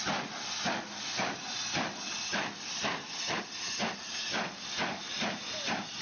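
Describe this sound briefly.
Steam locomotive hissing steam.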